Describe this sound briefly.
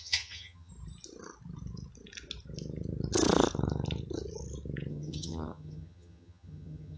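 Cat meowing.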